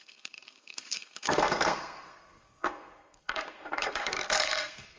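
Metal suspension-kit parts and tools clinking and clattering on a tabletop as the kit is taken apart: a few light clicks, a loud clank with a brief ring about one and a half seconds in, then a quick run of rattling clinks near the end.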